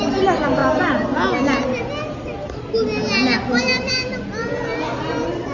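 People talking at a table, with high-pitched children's voices rising and falling loudly about a second in and again midway, over background chatter.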